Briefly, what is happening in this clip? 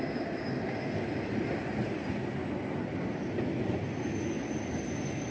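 ED2T electric multiple unit rolling into the station: steady wheel-on-rail running noise that builds as the carriages pass close by.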